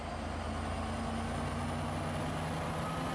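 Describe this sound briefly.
Departing Coaster commuter train.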